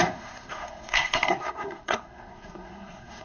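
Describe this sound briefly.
Bamboo peelings being swept and brushed off a painted surface: soft rubbing and scraping.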